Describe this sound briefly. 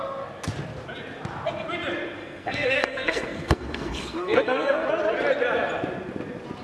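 Players and onlookers talking and calling out on an indoor five-a-side football pitch.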